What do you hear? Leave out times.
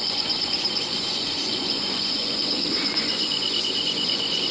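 Steady evening insect chorus from the reed bed: several high, continuous, finely pulsing trills layered together, one of which stops for a while and resumes. A few faint short chirps are scattered over it.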